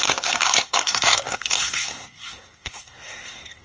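Foil wrapper of a Bowman University football card pack being torn open and crinkled: dense, sharp crackling for about the first two seconds, then faint rustling as the cards come out.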